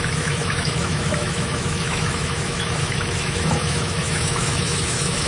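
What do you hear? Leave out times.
Bathroom tap running steadily into a small plastic dipper full of water in the basin, with occasional small splashes.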